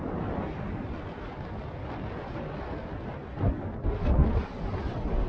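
Wind rushing over the microphone of a moving motorcycle, with the ride's road noise underneath. Louder low buffeting hits come about three and a half seconds in.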